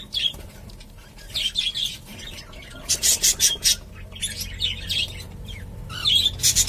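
Cockatiels chirping: short gliding chirps, with two quick runs of sharp pulses, one just before the middle and one near the end.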